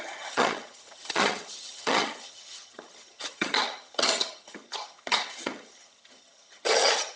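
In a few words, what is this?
screwdrivers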